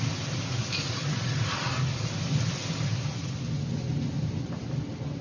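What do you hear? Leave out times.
Sauce with braised fish and chillies sizzling in a hot wok over a steady low rumble, while a metal spatula lifts the fish out onto a plate with a few faint scrapes.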